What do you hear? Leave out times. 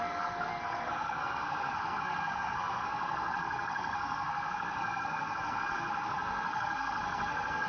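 Police car siren cycling through its tones.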